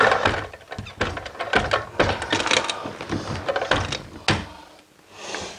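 Irregular sharp clicks, taps and scratches of carpet being pressed down and worked onto the tack strip along the wall with a hand tool. The clicking dies away about four and a half seconds in.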